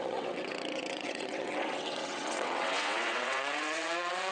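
Engine of an open-wheel single-seater race car accelerating away. Its pitch dips briefly about one and a half seconds in, then climbs steadily as it revs up.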